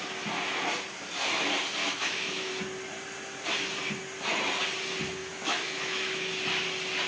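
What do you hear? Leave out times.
Vacuum cleaner running, sucking through a long hose and upholstery nozzle drawn over velvet sofa fabric. It is a steady motor hum under a hissing rush that swells and fades as the nozzle moves, with a few sharp knocks of the nozzle against the sofa.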